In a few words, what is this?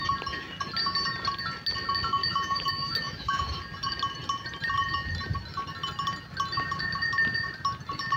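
sheep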